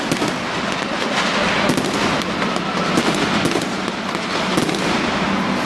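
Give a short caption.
Fireworks display: a dense, unbroken barrage of aerial shells and firecracker-like reports going off in quick succession, with frequent louder bangs.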